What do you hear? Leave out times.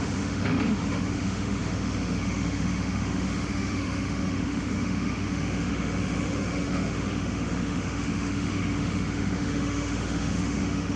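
Diesel engines of excavators and a rotary drilling rig running steadily.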